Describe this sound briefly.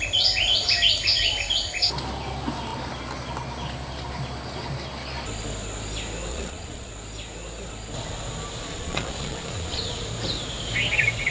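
Garden ambience: birds chirping in quick runs of calls, over a steady high-pitched insect drone and a low background hum. The background changes abruptly several times.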